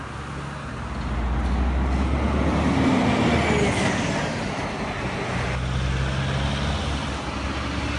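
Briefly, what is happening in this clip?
Truck engine sound from a radio-controlled Bruder MAN tipper truck, a steady low diesel-like running note.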